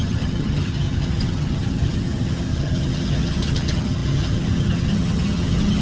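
Scania OmniCity double-decker bus's five-cylinder diesel engine running as the bus drives, heard from inside the lower deck as a steady low rumble. A droning note grows louder near the end.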